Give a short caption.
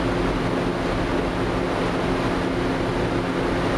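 Aluminum stack melter furnace running: a steady, loud roar with a constant low hum underneath.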